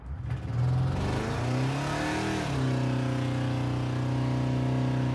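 1967 Chevy C10 pickup's engine accelerating hard. The revs climb for about two seconds, dip slightly about two and a half seconds in, then hold steady and loud.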